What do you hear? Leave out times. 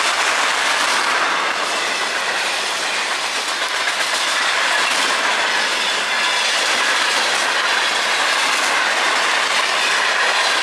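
CSX freight train's cars rolling past close by, wheels clicking over the rail joints.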